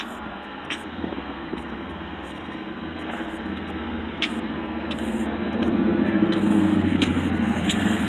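A motor vehicle's engine approaching and growing louder through the second half, over a steady background of outdoor noise.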